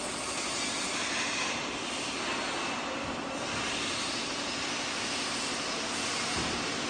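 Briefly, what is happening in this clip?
Headstock-and-tailstock welding positioner's electric gear motors running with a steady hum as they turn a long welded steel frame.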